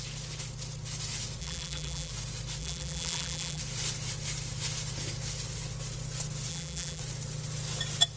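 Thin disposable plastic food-prep gloves crinkling and rustling as hands roll ground pork into balls and set them on a foil-lined baking sheet, over a steady low hum, with one sharp click near the end.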